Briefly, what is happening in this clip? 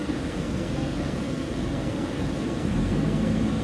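Car engine and road rumble heard from inside the cabin during slow parking-lot driving.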